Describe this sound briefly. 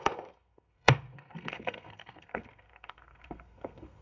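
Wooden cabinet of a 1960s Magnavox console radio-record player being kicked and struck apart: sharp cracks and knocks of panels splitting and breaking loose.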